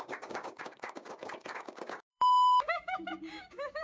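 A small group applauding with dense hand claps that stop about two seconds in, then a short high bleep tone, then a burst of rhythmic laughter.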